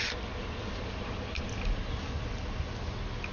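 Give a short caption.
Pickup truck driving over rough ground, a steady low rumble heard from inside the cab.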